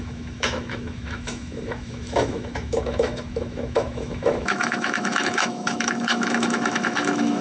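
Light, irregular clicks and taps of small screws, nuts and a screwdriver being handled while a cover is fitted onto a metal power-supply case. The clicking gets busier and sharper about four and a half seconds in.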